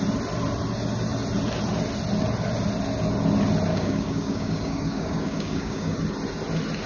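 Paper slitter rewinder machine running steadily while it slits unbleached kraft paper and winds it onto narrow rolls: a constant machine noise with a low hum underneath.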